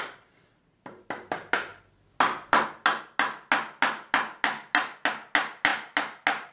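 Hammer tapping a wooden piece down into a cross-lap joint, driving it home over a hidden screw. A few light blows, a brief pause, then a steady run of about three taps a second.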